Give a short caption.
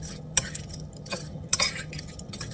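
Metal cutlery scraping and clinking against a ceramic bowl while stirring a wet fish-paste mixture, in irregular knocks.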